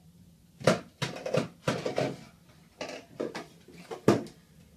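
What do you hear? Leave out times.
An empty plastic jar clattering and scraping on a tile floor as a standard poodle puppy noses and pushes it around.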